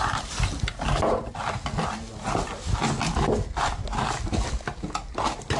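Hand-cranked plastic rotary drum slicer being turned while small cucumbers are pressed into its hopper and cut: irregular knocks, clicks and crunches, the loudest about half a second in.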